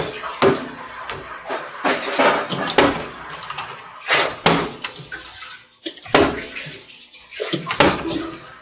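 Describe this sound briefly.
Plastic puzzle cubes being handled and stacked on one another.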